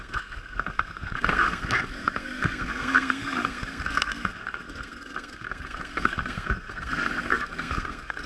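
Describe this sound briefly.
Dirt bike engine running under load, its pitch rising and falling as the throttle is worked along a rough singletrack trail, with frequent knocks and rattles from the bumps and wind on the microphone.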